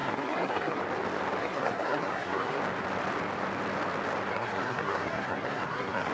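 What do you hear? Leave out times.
Wind rushing over the microphone of a camera on a moving motorcycle, steady throughout.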